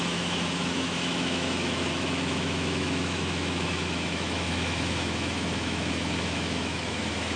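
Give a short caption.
Cessna 150's four-cylinder Continental O-200 engine and propeller running steadily in flight, heard from inside the cabin as a constant low hum with a steady hiss above it.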